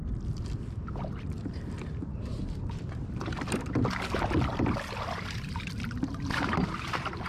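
Water sloshing against a plastic fishing kayak's hull, with a cluster of knocks and splashes about three and a half to four and a half seconds in and a few more near the end as a lingcod is handled over the side.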